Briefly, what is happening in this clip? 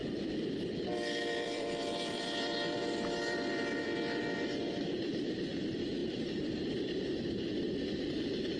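A train passing close by with a steady, loud rumble that lasts the whole stretch.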